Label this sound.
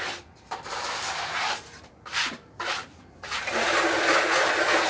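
machine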